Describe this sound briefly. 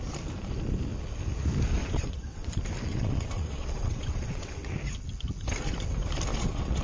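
Mountain bike descending a dirt and gravel trail: wind buffeting a rider-carried camera's microphone, with tyres rolling over dirt and the bike rattling over bumps, rising and falling in loudness with speed.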